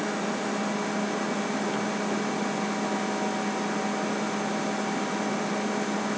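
Steady low electrical hum with faint overtones over a constant hiss: the noise floor of the recording, with no other sound.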